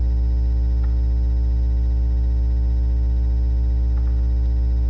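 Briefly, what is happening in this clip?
Loud, steady electrical mains hum with a buzzy stack of overtones in the webcam's audio, unchanging throughout, with a few faint clicks.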